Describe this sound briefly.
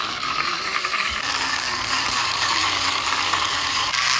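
Plastic toy police car pushed by hand along a concrete wall.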